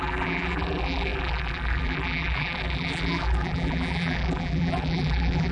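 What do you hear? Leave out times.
Beechcraft E.18S's twin Pratt & Whitney R-985 nine-cylinder radial engines at takeoff power as the aircraft rolls down the runway and lifts off.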